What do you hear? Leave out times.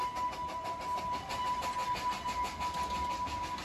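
Two narrow-gauge steam locomotives, a green Peckett saddle tank and a blue Quarry Hunslet, working past coupled together.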